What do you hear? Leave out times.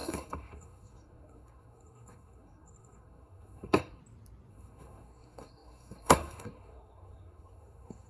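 Axe blows splitting firewood on a chopping block.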